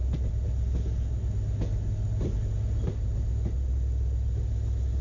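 Indian Railways passenger coach running, heard from its open doorway: a steady low rumble with repeated clicks as the wheels cross rail joints.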